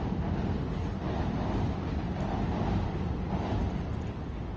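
Steady outdoor city background noise with a strong low rumble, like traffic.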